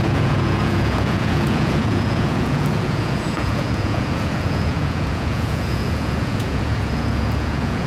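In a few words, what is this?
traffic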